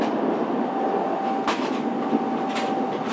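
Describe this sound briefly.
Onboard running sound of a Fukuoka City Subway 2000 series train.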